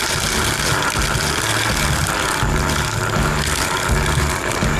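Hand-cranked broadcast seed spreader being turned steadily, its gears making a continuous rapid clicking whir as it flings seed.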